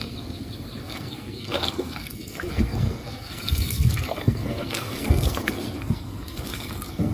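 Water trickling and lapping around a wooden boat moving on the river, with irregular low thumps. A quick series of short, high descending chirps, about four a second, comes over it at the start and again midway.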